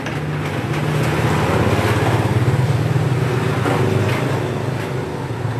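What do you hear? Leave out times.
A vehicle engine running nearby.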